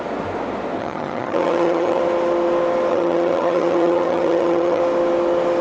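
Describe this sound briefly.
Fatigue-testing rig running as it loads a component.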